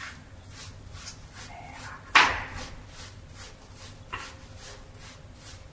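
Soapy, lathered hands rubbing together in a surgical hand scrub, a steady series of soft swishing strokes about two to three a second. A single louder, brief sound stands out about two seconds in.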